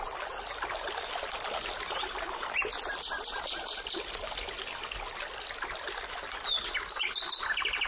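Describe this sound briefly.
Birds chirping.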